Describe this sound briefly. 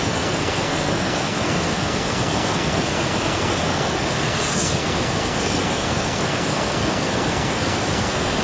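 Whitewater rushing over boulders in a mountain river: a steady, loud, even rush of water.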